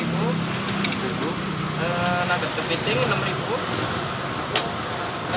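Roadside traffic with a vehicle engine running close by, a steady low hum that fades out about two and a half seconds in. Voices talk over it.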